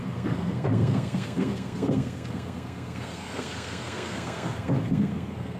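Kobelco SK200 hydraulic excavator's diesel engine running steadily, with loud clunks and clatter of river stones in and against the steel bucket about half a second in, twice more shortly after, and again around four and a half seconds in.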